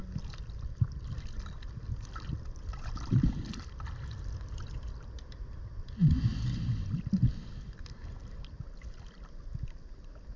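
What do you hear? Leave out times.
Water sloshing and bubbling around a diver's camera, with a low churning rumble.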